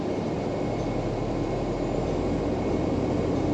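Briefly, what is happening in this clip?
Inside a 2014 NovaBus LFS hybrid-electric city bus under way: its Cummins ISL9 diesel and Allison EP40 hybrid drive give a steady hum and cabin rattle with a faint high whine.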